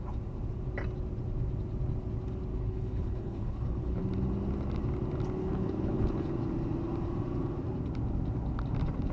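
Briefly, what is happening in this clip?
A car driving on a rough mountain road, heard from inside the cabin: a steady low rumble of engine and tyres.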